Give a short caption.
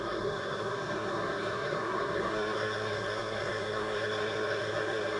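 All In One Wine Pump's vacuum pump running with a steady hum, pulling vacuum that draws wine up the tubing into a bottle.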